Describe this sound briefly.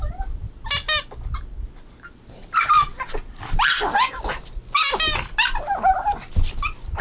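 Boston Terrier puppies yipping and whining in play: many short, high-pitched calls with wavering pitch, scattered throughout, over low bumps and rustling.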